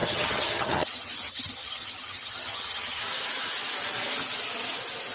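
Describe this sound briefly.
CNC plasma cutter torch cutting steel plate.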